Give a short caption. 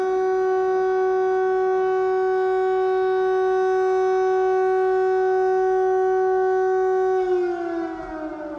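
Air raid siren sounding an alert.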